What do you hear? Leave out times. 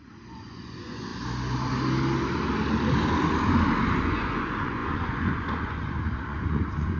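Road traffic.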